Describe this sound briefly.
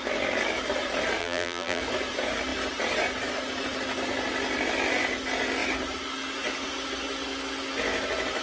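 Electric kitchen mixer running at a steady speed, beating a butter-and-egg mixture in a bowl: a constant motor hum under a dense whirring that swells and eases slightly.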